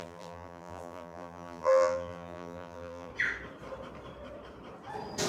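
A dog barking in a kennel: one sharp, loud bark about one and a half seconds in, a short high yip about a second and a half later, and a longer, drawn-out bark near the end.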